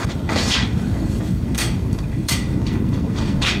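Room tone: a steady low hum with four or five brief, faint clicks spread through it.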